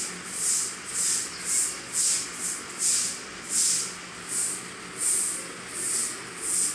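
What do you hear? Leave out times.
A fine-tipped pen scratching across lined paper while writing cursive letters.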